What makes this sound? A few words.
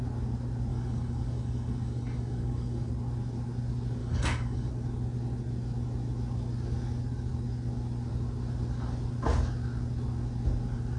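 sewing clips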